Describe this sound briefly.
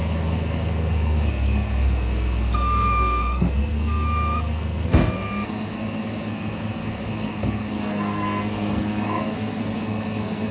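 Heavy diesel equipment running close by: a wheel loader's engine revs up and down as it works its bucket, over the steady running of a rear-loader garbage truck.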